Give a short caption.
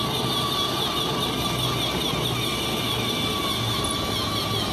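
Battery-powered ride-on toy quad running, its electric motor giving a steady, slightly wavering whine over the rumble of its plastic wheels on asphalt.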